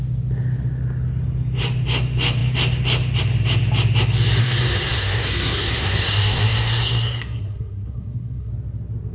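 A long drag on a mechanical vape mod with a dripper atomizer, then a breathy hiss of vapour being exhaled for about three seconds. During the drag comes a run of sharp ticks, about four a second.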